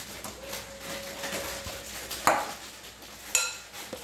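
Utensils scraping and clinking against a glass mixing bowl while zucchini noodles are tossed in avocado sauce, with two sharper knocks that ring briefly, about two and a half and three and a half seconds in.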